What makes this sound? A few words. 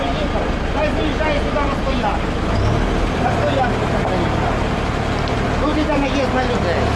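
truck engine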